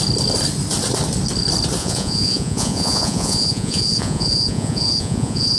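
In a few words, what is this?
insect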